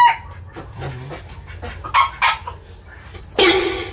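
A rooster's crow ending in a drawn-out falling note just after the start, followed by a quieter stretch with two short, sharp sounds about two seconds in and a louder burst near the end.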